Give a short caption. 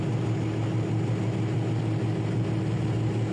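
Heavy farm tractor engine running steadily, heard from inside the cab as a loud, constant drone with a steady hum on top.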